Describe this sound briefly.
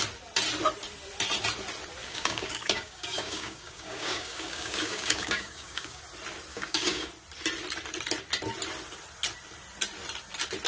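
Metal ladle stirring a wok full of clams: shells clatter and scrape against the aluminium pan in an irregular run of clicks.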